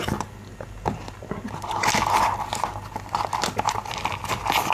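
Hands handling a small cardboard box: scattered light taps and clicks with brief rustling and scraping of the cardboard, loudest about one and a half seconds in.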